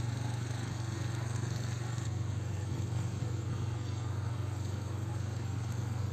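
A motor runs steadily with a low, even hum under a constant hiss.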